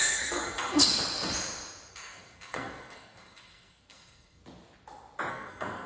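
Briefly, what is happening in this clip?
Table tennis rally: the celluloid-type ball clicks off the rubber-covered paddles and bounces on the table in quick runs of hits, with short pauses between points.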